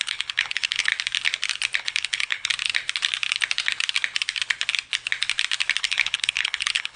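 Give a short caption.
Fast continuous typing on a compact mechanical keyboard fitted with stock Keyfirst Cream linear switches, made by Gateron: a dense clatter of keystrokes with a few brief pauses.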